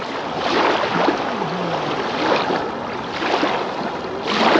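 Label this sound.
lake waves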